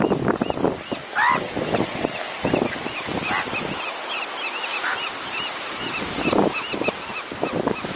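Northern elephant seals calling at a breeding colony: irregular hoarse honking cries, several loud ones in the second half, over a steady wash of surf.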